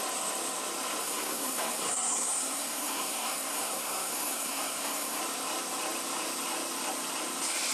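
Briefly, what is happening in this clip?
Milling machine running steadily with an end mill cutting into a metal block.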